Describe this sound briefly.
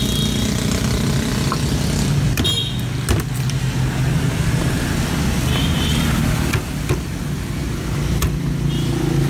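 Road traffic going by.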